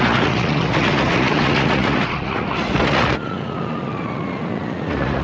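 A dense, loud rumbling din that breaks off about three seconds in, followed by the long whistle of falling aerial bombs, slowly dropping in pitch.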